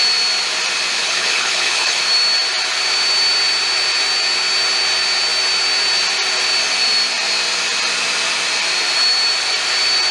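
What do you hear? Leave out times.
Table saw motor spinning up.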